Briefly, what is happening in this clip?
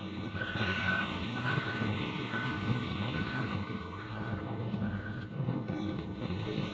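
XCMG WZ30-25 backhoe loader's Yuchai diesel engine running under work.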